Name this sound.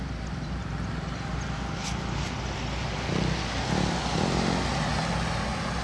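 truck engine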